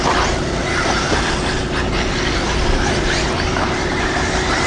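1/8-scale electric off-road buggies racing, their brushless motors whining up and down in pitch as the cars pass, over a steady hum.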